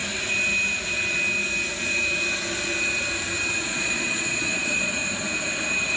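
Aircraft auxiliary power unit, a small gas turbine in the tail cone, running steadily on the ground with a loud, even, high-pitched whine.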